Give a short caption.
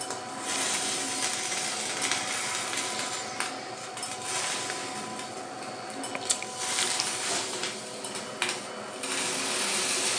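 Pots and pans clinking on a stovetop, with a few sharp clicks and stretches of hissing that come and go.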